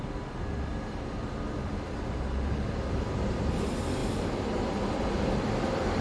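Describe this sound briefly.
DB class 333 Köf III diesel shunting locomotive running along the track, its engine and rolling wheels growing steadily louder as it draws near.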